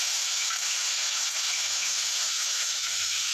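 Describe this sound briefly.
Masala-coated cauliflower pieces deep-frying in well-heated oil, a loud, steady sizzle and crackle that swells a few times as more pieces go in.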